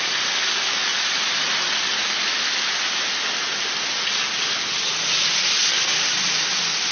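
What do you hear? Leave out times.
Pad thai frying and being stirred in a hot pan: a steady, loud sizzle with a few light clicks now and then.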